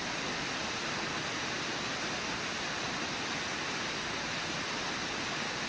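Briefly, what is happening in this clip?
Steady rush of the Brooks River's flowing water, an even, unbroken noise with no distinct splashes or calls standing out.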